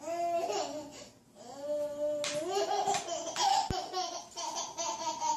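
A baby laughing in repeated bursts, with a longer drawn-out squeal about two seconds in.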